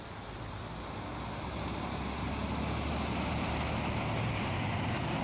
Soundscapes > Urban
Bus passing by 2 11
Where: Tampere Keskusta What: Sound of a bus passing by Where: At a bus stop in the morning in a mildly windy weather Method: Iphone 15 pro max voice recorder Purpose: Binary classification of sounds in an audio clip
traffic, bus